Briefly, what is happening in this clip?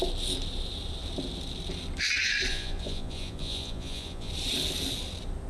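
Small robot drive motors of an Ozobot line-following bot giving a faint high-pitched whir that pulses quickly as it drives along the line.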